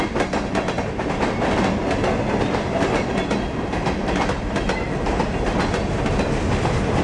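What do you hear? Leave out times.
Freight train of tank cars, boxcars and flatcars rolling past: a steady rumble with a rapid clickety-clack of steel wheels on the rails.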